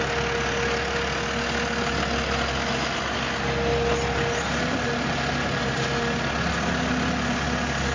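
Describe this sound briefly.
Heavy machinery's diesel engine running steadily, with a steady mid-pitched tone over a low engine hum.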